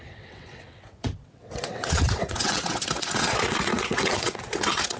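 A Panini Status basketball card pack's plastic wrapper crinkling and tearing as it is ripped open by hand. After a quiet start with a single click, the rapid crackling starts about two seconds in and keeps on.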